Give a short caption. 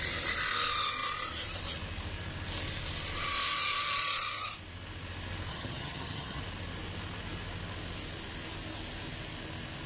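Wood lathe running with a steady motor hum while a hand-held turning tool cuts and scrapes a small spinning wooden pot.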